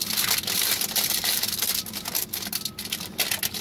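Clear plastic wrapping being torn off a small cardboard toy box and crinkled in the hands: a run of quick, irregular crackles.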